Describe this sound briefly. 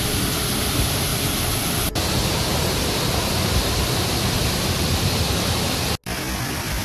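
Steady rushing of a small waterfall pouring into a pool.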